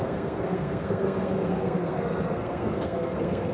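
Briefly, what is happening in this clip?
Ride noise inside a moving BKM 321 trolleybus: a steady rumble and hum from the running gear and electric drive, with scattered rattles and knocks from the body.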